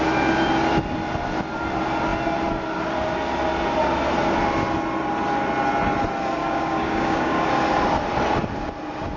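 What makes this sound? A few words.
crane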